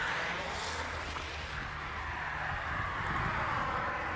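Road traffic passing on a wet, snow-covered city street: a steady noise of tyres on the wet road and engine rumble that swells as cars go by.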